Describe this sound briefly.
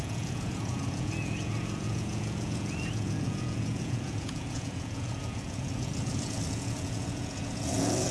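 A lifted mud truck's engine running loudly with a deep, steady drone, with people talking over it.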